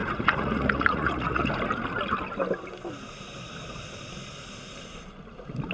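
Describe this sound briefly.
A scuba diver breathing through a regulator underwater. Loud gurgling, crackling bubbles of an exhalation come first.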